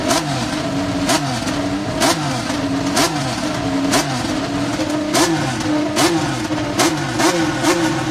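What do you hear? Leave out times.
McLaren MCL35 Formula 1 car's Renault turbocharged 1.6-litre V6 hybrid engine running on the stand.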